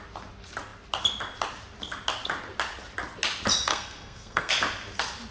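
Table tennis rally: the celluloid-type ball clicking sharply off the players' rubber bats and the table, about two to three hits a second at an uneven rhythm.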